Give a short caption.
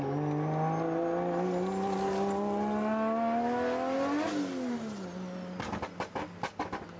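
Nissan Skyline R34's straight-six with a straight-piped exhaust, heard from inside the cabin. The engine revs hard through the gears in several rising pulls, and between the pulls the exhaust gives rapid runs of pops and crackles.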